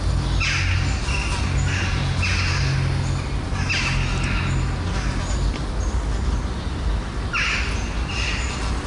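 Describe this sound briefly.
Small birds chirping repeatedly.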